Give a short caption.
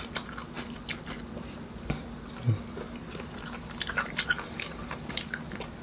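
A person chewing and biting food close to the microphone, grilled beef galbi.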